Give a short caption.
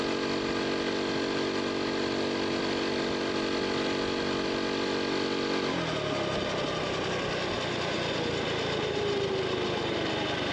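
Predator Ghost 212cc single-cylinder four-stroke engine of a mini bike running at steady high revs at about 40 mph.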